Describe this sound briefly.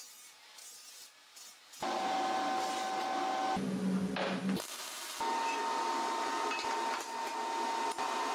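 Metalworking noise in several short takes: a power tool running with a steady whine over rough grinding or rubbing noise on steel.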